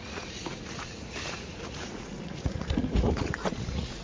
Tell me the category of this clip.
Soundscapes > Urban